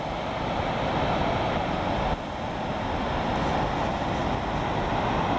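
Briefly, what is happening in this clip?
Steady roar of a large waterfall, Kinuseo Falls, pouring into its plunge pool: an even, unbroken rush of falling water.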